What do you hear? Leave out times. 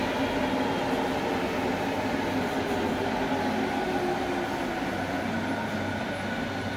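Mexico City Metro train pulling into an underground station, its rumble swelling as it comes alongside. Several whining tones fall in pitch as it brakes and slows.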